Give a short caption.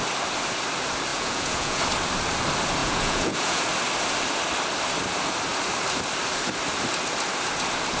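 Gusty tropical-storm wind buffeting the microphone, mixed with choppy waves breaking and splashing against shoreline rocks: a steady, dense rush of noise with no let-up.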